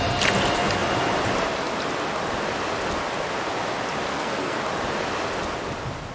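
River water rushing steadily, with one brief sharp sound about half a second in; it fades out at the end.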